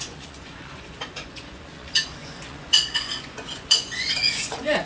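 Metal spoons clinking and scraping on ceramic plates and bowls as people eat, with a few sharp clinks about two, three and four seconds in.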